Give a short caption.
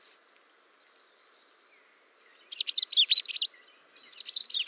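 Small songbirds singing.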